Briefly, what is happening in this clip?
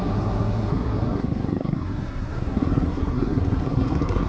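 KTM RC 200's single-cylinder engine running under way.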